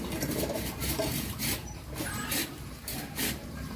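Metal hand sickle scraping and striking into soil as a seedling is planted, a few short sharp strokes about a second apart.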